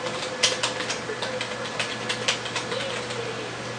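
Typing on a computer keyboard: a quick, irregular run of key clicks as a short line of text is entered.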